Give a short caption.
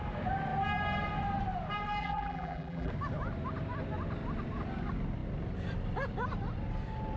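Golf cart horn honking in a tunnel.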